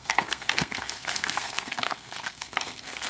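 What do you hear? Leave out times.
Paper packaging rustling almost continuously as a yellow padded mailer and crumpled kraft packing paper are handled and pulled out of a cardboard box.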